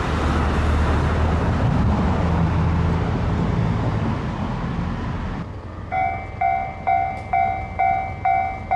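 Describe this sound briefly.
Level-crossing warning bell ringing in quick two-tone pulses over the noise of a passing Keikyu train.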